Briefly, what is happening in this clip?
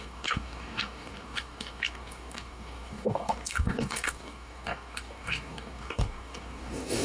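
Close-miked chewing and mouth sounds of a person eating rice.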